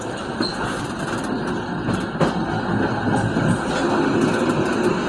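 Train running on the track: a steady wheel-on-rail rumble with a few sharp clicks as the wheels cross the switches.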